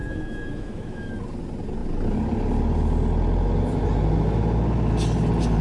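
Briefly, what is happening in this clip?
Hino Liesse II minibus under way, heard from the passenger cabin: its four-cylinder diesel runs through a five-speed automatic over steady road noise.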